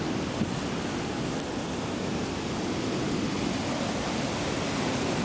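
Water rushing through the open gates of a river dam: a loud, steady rush of noise that does not change.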